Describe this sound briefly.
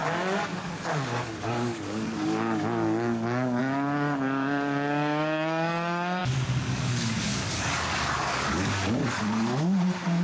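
Competition car engine at full throttle.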